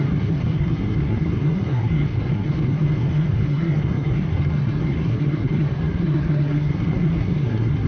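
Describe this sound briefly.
Steady jet airliner cabin noise in flight: an even low rumble of engines and rushing air that holds at one level throughout.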